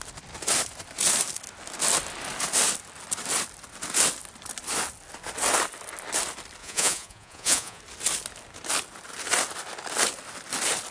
Tadoussac, QC, Canada - Walk on a pebble beach at Tadoussac
Walk on a pebble beach at Tadoussac
REC: Zoom H4N